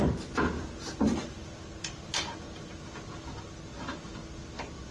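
A handful of light, scattered clicks and knocks, about five over five seconds, from metal suspension parts and hardware being handled and fitted at the front coil-over shock.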